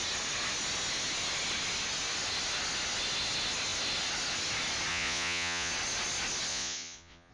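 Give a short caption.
Diesel steam cleaner's wand spraying steam, a loud steady hiss.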